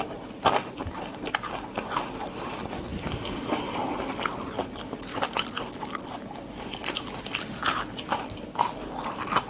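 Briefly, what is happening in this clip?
A person biting and chewing sauce-covered French fries, giving many short crunching clicks that come in clusters.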